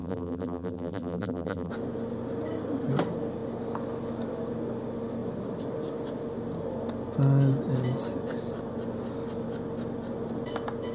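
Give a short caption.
Small screwdriver tightening laptop CPU heatsink screws one after another in numbered order: faint scratching and light metal clicks, over a steady low hum.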